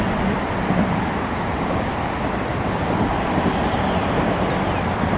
Black River, South Haven, Michigan, USA - Black River
Ambient recording from packraft while floating the Black River towards Gerald Ford Freeway.